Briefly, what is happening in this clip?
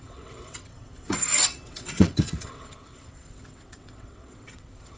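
Small metal tools and parts being handled on a workbench: scattered light clicks and clinks.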